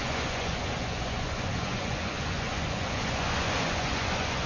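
Hurricane winds and heavy rain: a steady roar of noise, with wind buffeting the microphone as a fluttering rumble underneath.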